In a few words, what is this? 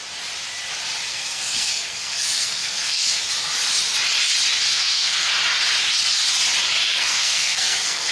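steam locomotive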